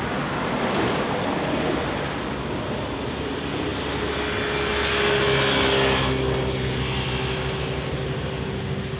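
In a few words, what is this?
vehicle engine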